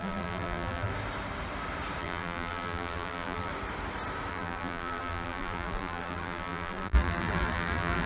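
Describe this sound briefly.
City road traffic heard from high above as a steady hum of cars.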